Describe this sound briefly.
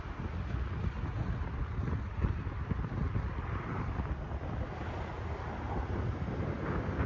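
Wind buffeting the microphone over the steady road and engine noise of a moving vehicle, swelling and easing as it goes.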